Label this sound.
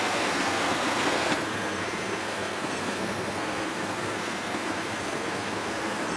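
waterfall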